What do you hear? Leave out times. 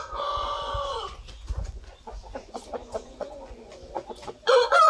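Aseel rooster crowing again and again.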